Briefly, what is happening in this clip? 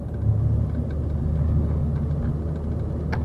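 A car pulls away from a stop and accelerates, its engine and road rumble building as it speeds up, heard from inside the cabin.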